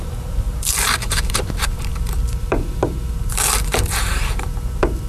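A chef's knife slicing green onion lengthwise on a plastic cutting board: quiet, irregular taps of the blade on the board with soft crisp cutting sounds between them.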